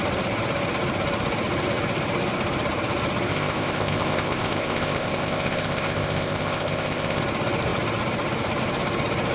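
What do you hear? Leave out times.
Multi-needle embroidery machine stitching at speed: a fast, steady rattle of needle strokes with a constant mechanical hum.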